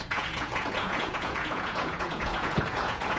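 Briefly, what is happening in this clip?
Audience applauding.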